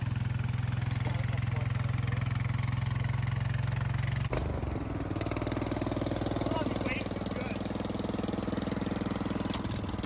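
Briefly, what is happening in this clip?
A small engine running steadily at a low, even note.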